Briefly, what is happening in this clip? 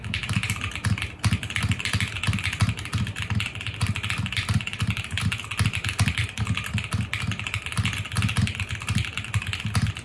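Fast typing on a Vertex Arc60 60% mechanical keyboard with lubed Alpaca linear switches on an aluminium plate in a gasket mount.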